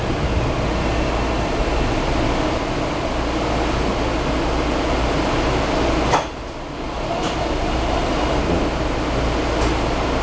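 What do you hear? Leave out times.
Steady rushing noise inside a Metro-North electric commuter train as it draws to a stop at a station platform, with the car's ventilation running.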